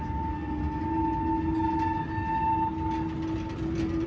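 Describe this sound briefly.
Loaded ballast hopper wagons rolling slowly past at close range, their steel wheels squealing in a steady, wavering pitch over a low rolling rumble.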